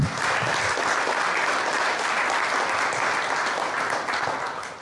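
Audience applauding, fading out near the end. Just at the start, a handheld microphone is set down on the lectern with a low thump, the loudest moment.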